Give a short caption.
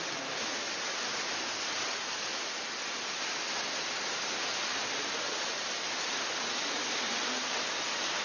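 A row of silver cold-spark stage fountains spraying sparks, giving a steady, even hiss.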